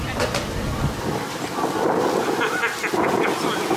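Wind buffeting the microphone with a low rumble that dies away after about a second. This is followed by a cluster of short clicks and knocks, the loudest part, about two to three and a half seconds in.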